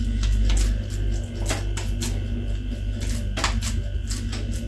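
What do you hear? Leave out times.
Hands patting and shaping raw minced meat into patties: soft, irregular slaps and clicks.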